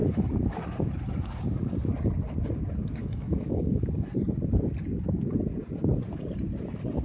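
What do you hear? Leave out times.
Gusty wind buffeting the microphone on a sailboat under way in a 15 to 20 mph breeze, an uneven low rumble that rises and falls.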